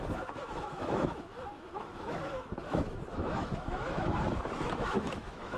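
Wind buffeting the microphone over a Sur-Ron electric dirt bike riding a rough, rocky trail, with frequent knocks and rattles from the bike as it bumps over rocks.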